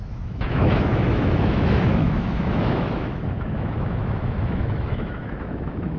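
Wind rumbling on the microphone during a downhill ski run, with the hiss and scrape of skis running over hard, tracked snow. The scraping is strongest from about a half to three and a half seconds in.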